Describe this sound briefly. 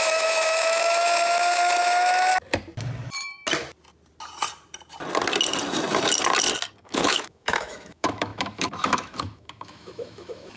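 A series of short kitchen sounds from making iced coffee with a single-serve coffee maker.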